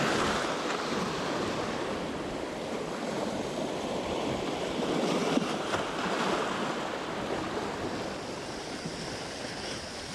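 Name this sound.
ocean waves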